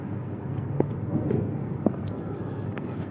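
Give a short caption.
Pleaser Adore-701 platform mules with 7-inch heels clicking on concrete: a few separate heel strikes, irregularly spaced, over a steady outdoor background hiss.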